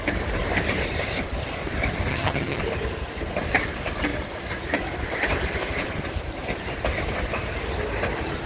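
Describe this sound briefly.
Freight cars rolling past at steady speed: a continuous rumble of steel wheels on rail, with irregular clicks and clacks as the wheels cross rail joints. Autorack cars pass first.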